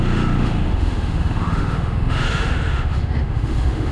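Zontes 350E scooter's single-cylinder engine running at low speed in slow traffic, a steady low rumble that swells slightly as it picks up speed early on.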